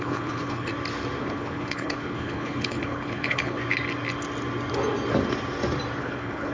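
Light metallic clicks and clinks of 3/8 bolts being unscrewed by hand from a DC motor's mounting flange on a worm gearbox and handled, bunched in the middle, over a steady low hum.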